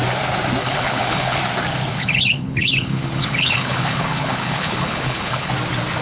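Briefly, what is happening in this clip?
Thin waterfall splashing steadily into a pool.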